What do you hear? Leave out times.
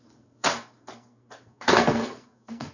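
Ceiling fan running with a steady low hum while a foil birthday balloon is hit by its spinning blades.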